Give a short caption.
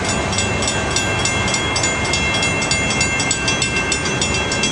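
The air horn of an EMD GP40 diesel locomotive sounds several notes at once.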